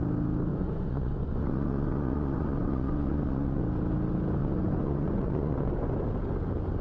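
Harley-Davidson Sport Glide's V-twin engine running steadily at road speed under heavy wind noise across the windscreen and microphone.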